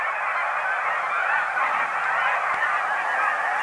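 A huge mixed flock of snow geese and Canada geese calling all at once: a dense, steady din of overlapping honks. The birds have just been flushed up off the field and are calling in flight.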